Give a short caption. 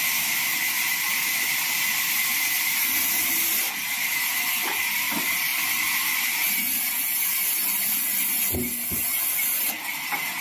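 Large vertical band saw running and ripping a log into slabs.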